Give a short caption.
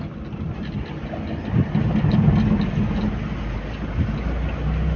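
Interior of a Toyota vehicle driving slowly on a rutted dirt track.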